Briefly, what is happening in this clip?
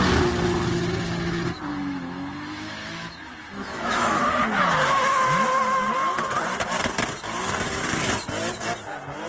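Nissan S13 drift car's RB25DET turbocharged straight-six revving hard, its pitch repeatedly rising and falling, with tyres squealing as the car slides sideways. Several short drift passes cut one after another.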